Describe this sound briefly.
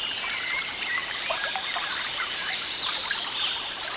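Several small songbirds singing high chirps and trills, over the faint trickle of a forest brook.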